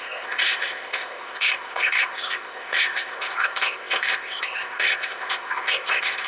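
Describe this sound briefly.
Old cast-iron hand water pump being worked by its wooden handle.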